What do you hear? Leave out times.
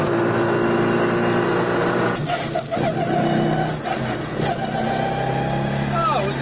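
Classic Mini's A-series four-cylinder engine and road noise heard inside the cabin: a steady drone at motorway speed.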